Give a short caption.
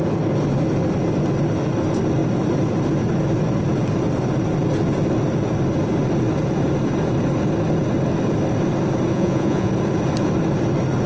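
Steady drone of a jet airliner's engines and rushing air heard inside the passenger cabin in flight, with a faint high steady whine over it.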